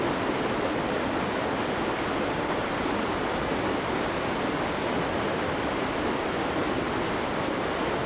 福興村, Ji'an Township - Farmland irrigation waterways
Farmland irrigation waterways, Streams of sound, Hot weather
Zoom H2n MS+XY
Ji-an Township, 花23鄉道